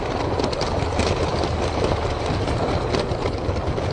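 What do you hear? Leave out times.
LEGO train running on plastic LEGO track: a steady rattle of its wheels and motor, with a few sharper clicks along the way.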